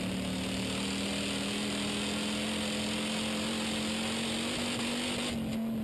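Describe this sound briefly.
Hobby stock race car's engine heard from inside the cockpit, running hard at a fairly steady pitch under a constant rush of noise.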